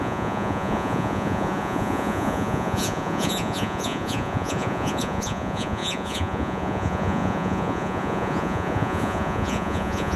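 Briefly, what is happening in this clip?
Common myna calling in several runs of rapid, high chattering notes, over a steady din of city traffic.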